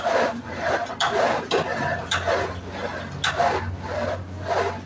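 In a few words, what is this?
click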